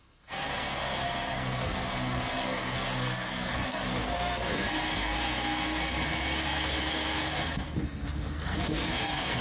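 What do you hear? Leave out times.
Jeep Wrangler engines running at low speed while crawling over rocks, in several stretches joined by abrupt cuts.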